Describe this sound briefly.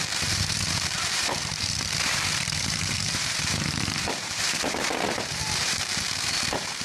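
Fireworks firing in rapid succession: repeated launch thumps and bursting shots with crackle.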